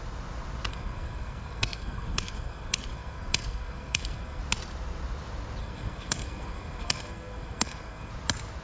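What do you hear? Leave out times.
Steady hammer blows driving a ground stake to anchor an inflatable water slide.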